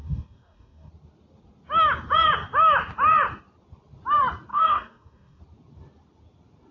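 A crow cawing: four calls in quick succession, then two more after a short pause.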